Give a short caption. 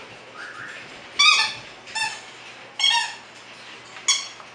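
Squeaky vinyl dog toy squeaking under the bites of two bulldog puppies.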